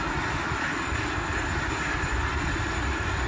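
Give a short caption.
Zapata Flyboard Air's small jet turbines running steadily on the launch platform: a loud, even rushing noise with a thin high whine over it.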